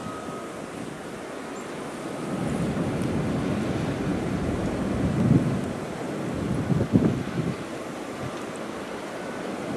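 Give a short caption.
Blizzard wind blowing steadily, with irregular gusts buffeting the microphone in low booms.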